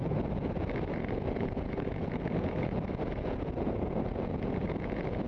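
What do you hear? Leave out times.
A KTM trail bike's engine running under way on a dirt track, mixed with wind buffeting the helmet-mounted camera's microphone. The sound is steady.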